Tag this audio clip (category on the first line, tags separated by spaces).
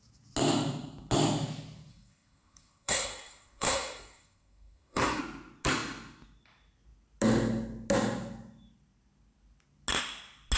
Sound effects > Objects / House appliances
foley drums percussive percussion house hits